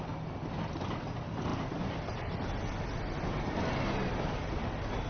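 Steady rumble of city traffic and a train running on an elevated track, growing slightly louder.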